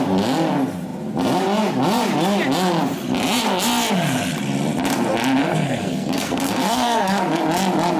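Subaru Impreza WRC's turbocharged flat-four engine revving up and down repeatedly as the crash-damaged rally car is driven slowly on gravel.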